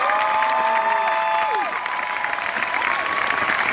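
Large audience applauding and cheering, with long drawn-out whoops that hold and then fall off above the steady clapping.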